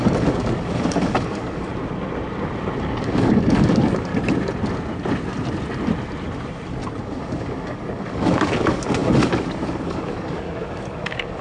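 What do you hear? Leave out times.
Engine and road noise heard from inside a four-wheel-drive vehicle driving slowly up a rough gravel mountain road: a steady rumble with tyres crunching and the body rattling, and a few louder jolts from bumps.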